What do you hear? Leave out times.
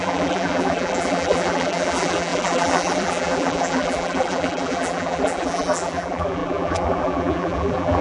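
Freight train cars rolling past: a steady, loud rush and rumble of steel wheels on rail.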